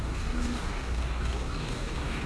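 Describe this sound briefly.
Outdoor background: a steady low rumble with faint, indistinct voices of people nearby.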